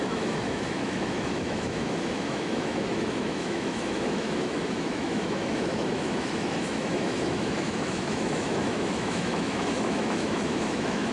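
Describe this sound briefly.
Empty coal hopper cars of a freight train rolling past: a steady, loud noise of steel wheels on rail with a fine, continuous clatter.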